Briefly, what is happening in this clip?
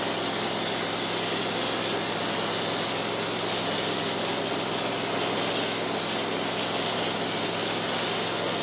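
Air-powered texture hopper gun spraying ceiling texture: a steady, loud hiss of compressed air with a low hum underneath.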